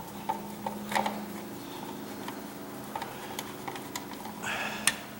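Scattered small clicks and ticks as the mounting screws of a 3-way wall light switch are unscrewed and the switch is handled in its metal box, with one sharper click near the end.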